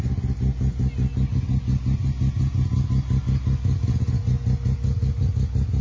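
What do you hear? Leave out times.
Mazda RX-3's two-rotor Wankel rotary engine idling, a loud, steady, rapid pulsing from the exhaust.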